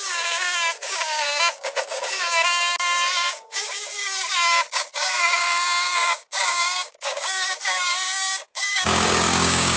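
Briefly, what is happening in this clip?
Electric jigsaw cutting 3/4-inch plywood.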